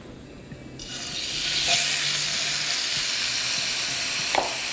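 Marinated chicken pieces sizzling in hot olive oil in a nonstick frying pan on high heat. The sizzle starts about a second in as the chicken goes into the pan, and cuts off suddenly near the end.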